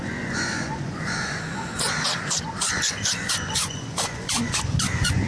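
Crows cawing: a rapid run of short calls, about four a second, starting about one and a half seconds in, with fainter calls before that.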